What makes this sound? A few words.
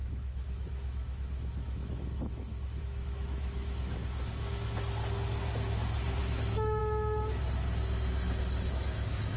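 train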